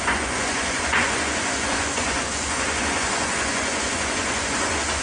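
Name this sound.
simmering pot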